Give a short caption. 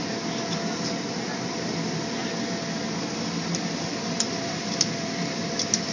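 Steady hum of an inflatable bounce house's blower fan under faint background chatter.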